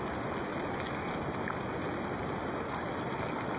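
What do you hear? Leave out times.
Wood campfire crackling faintly: a few soft, scattered pops over a steady low hiss.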